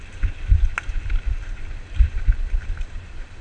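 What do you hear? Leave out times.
Wind buffeting a helmet-mounted camera's microphone over the rumble, rattle and knocks of a mountain bike running fast down a bumpy dirt forest trail.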